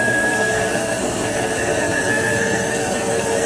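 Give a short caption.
Hotpoint HF8B593 front-loading washing machine spinning its drum: a steady motor whine with a fast, even rhythmic pulse.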